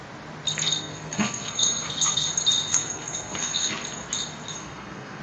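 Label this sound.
dog collar tags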